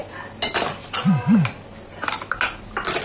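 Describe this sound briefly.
Kitchenware being handled on a counter.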